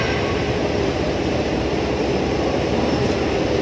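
A steady machine-like rumble that holds level throughout, with no distinct knocks or changes.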